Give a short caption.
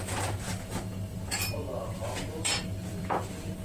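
A few scattered clinks and knocks of kitchen dishes and utensils being handled.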